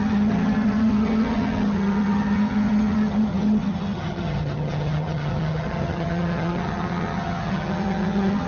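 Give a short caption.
Chevrolet BTCC touring car's engine heard from inside the cockpit at race speed, running hard high in the rev range.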